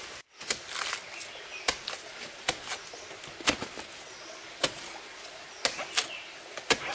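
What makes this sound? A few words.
knocking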